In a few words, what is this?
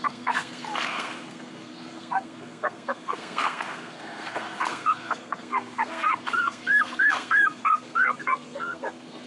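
puppy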